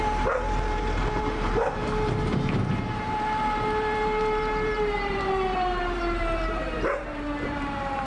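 A motor-driven fire-brigade alarm siren sounds one steady wailing tone, then, about four and a half seconds in, slowly falls in pitch as it winds down. A dog barks several times over it.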